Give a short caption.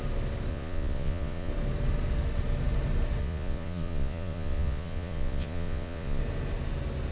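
Car engine and road noise heard from inside the cabin while driving, a steady low rumble with the engine note rising and falling gently.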